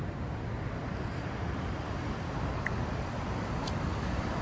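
Steady road traffic: the continuous rush of cars passing along a city street.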